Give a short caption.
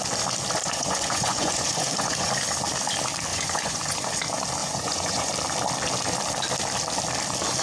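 Palm-oil soup boiling in a pot, bubbling and popping steadily, stirred with a wooden spoon.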